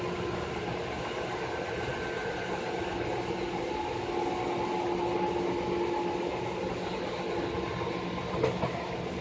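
Seibu 2000 series electric train running at steady speed. Wheels rumble on the rail under a steady hum and whine from the traction motors, with a single short knock about eight and a half seconds in.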